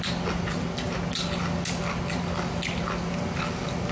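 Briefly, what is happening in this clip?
Close-up sounds of a person eating cold kimchi noodle soup: wet chewing with scattered small clicks and a few longer noodle slurps. A steady low hum runs underneath.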